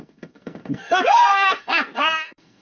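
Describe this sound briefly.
A person screams in fright.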